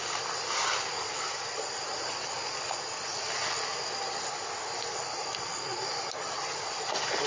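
Steady chorus of insects, a constant high buzzing hiss, with a few sharp clicks or snaps near the end.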